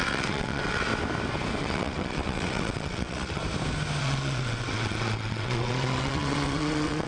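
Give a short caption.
Motorcycle engine heard from on board while riding, its note rising and falling with the throttle through the bends over a steady rush of wind and road noise.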